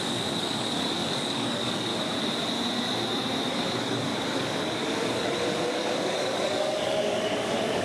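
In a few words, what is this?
train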